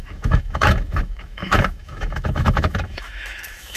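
Manual gear lever of a 2001 Hyundai Tiburon being worked by hand, making a string of irregular clicks and clunks from the lever and shift linkage. A short rustling noise follows about three seconds in.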